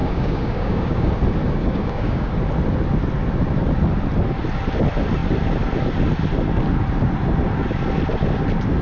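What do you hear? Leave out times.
Wind rushing over the microphone of a moving bicycle, a steady low rush.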